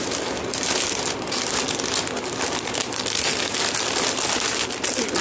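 Clear plastic garment packet crinkling and rustling in irregular bursts as it is handled around a folded cotton panjabi.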